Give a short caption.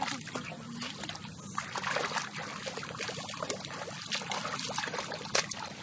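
Shallow muddy water sloshing and splashing as several children wade and stamp through it, with many small irregular splashes.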